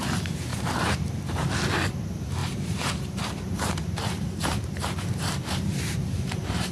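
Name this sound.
scrub brush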